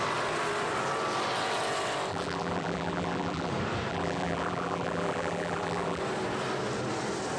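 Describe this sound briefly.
Factory stock race cars running at racing speed in a pack, a steady engine din, with engine pitch sliding as cars pass by.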